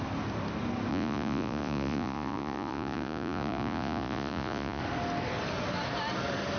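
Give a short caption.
Busy city street traffic: car and auto-rickshaw engines running and vehicles passing, with people's voices mixed in.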